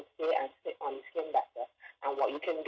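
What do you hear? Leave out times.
Speech only: a person talking steadily with short pauses, as on a radio broadcast.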